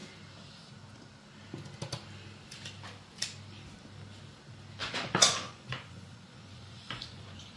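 Kitchen knife peeling and cutting hard quinces by hand: scattered short knife clicks and scrapes over a low steady hum, with a louder clatter about five seconds in.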